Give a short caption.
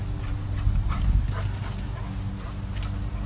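A dog galloping across a grass lawn, with a few scattered thumps and clicks from its running, over a steady low mechanical hum.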